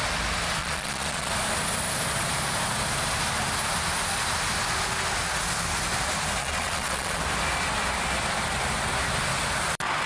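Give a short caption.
Steady motorway traffic noise: vehicles passing on the autobahn with a low engine hum underneath.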